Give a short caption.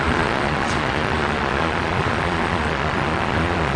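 Steady rushing background noise with no distinct events, only a few faint clicks.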